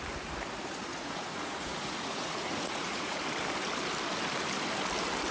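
A small forest creek running: a steady rush of water that grows gradually louder.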